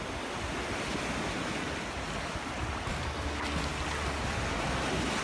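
Surf washing and breaking in the shallows, a steady rush of water, with wind on the microphone.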